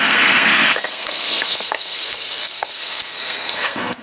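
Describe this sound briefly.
T-handle hand auger boring into a green branch.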